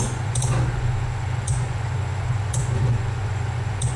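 A few sharp computer mouse and keyboard clicks, spaced about a second apart, while windows are switched and text is copied. Under them runs the steady low hum of a fan, with the microphone sitting on the desk.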